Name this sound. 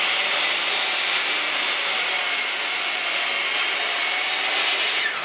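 power saw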